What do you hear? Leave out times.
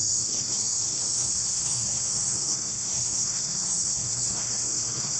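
Steady, high-pitched chorus of forest insects, unbroken throughout.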